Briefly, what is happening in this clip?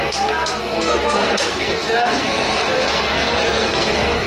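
A busy shop room full of overlapping, indistinct voices, with scattered knocks and clatter from work at the benches over a steady low hum.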